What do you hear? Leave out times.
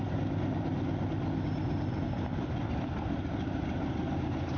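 Douglas A-26 Invader's Pratt & Whitney R-2800 radial engine running steadily at idle on the ground, propeller turning, with a deep even engine drone.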